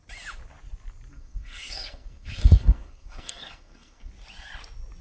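A zipper being pulled in a series of short strokes, each a quick rasp that rises and falls in pitch, with a heavy thump about two and a half seconds in.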